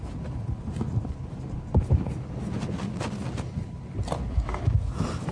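Low room noise with a single sharp knock about one and a half seconds in and a few faint taps and clicks near the end.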